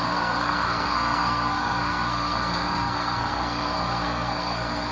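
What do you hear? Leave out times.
Rapido HO-scale Budd RDC model's DCC sound decoder playing its diesel engine running sound: a steady mechanical drone with a regular low throb.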